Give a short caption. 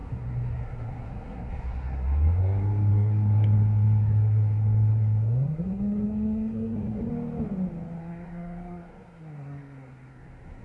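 A motor vehicle's engine accelerating.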